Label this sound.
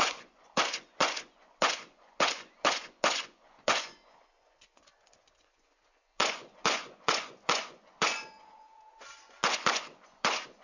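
gunshot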